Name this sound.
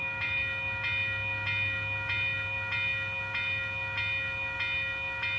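crossing bell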